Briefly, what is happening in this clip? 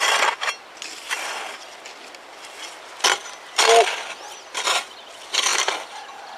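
Hoe blade scraping and chopping at the soil in irregular strokes.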